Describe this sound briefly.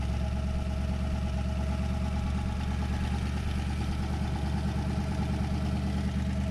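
A 1966 Ford 289 V8 with an Edelbrock carburetor and dual Smitty mufflers starts up and idles steadily.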